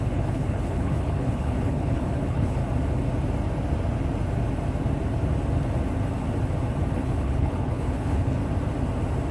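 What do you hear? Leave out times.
Steady low engine rumble at idle, heard inside a vehicle's closed cabin.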